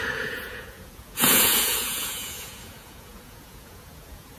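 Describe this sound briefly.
A man breathing close to the microphone: two long breaths.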